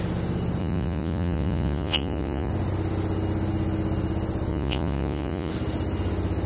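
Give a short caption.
Steady high-pitched insect chorus over a low, steady rumble.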